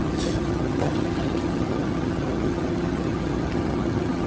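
Room tone: a steady machine hum with one faint held tone, and a light tick about a second in.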